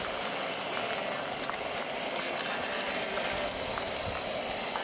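Food sizzling steadily in a hot pan, with fine crackles, hot enough that it is scorching badly.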